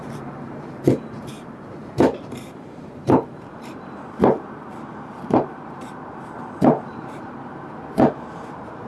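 A 3/4-inch bench chisel chopping out a dado across a wooden board, eight sharp strikes a little over a second apart, with a fainter knock near the end.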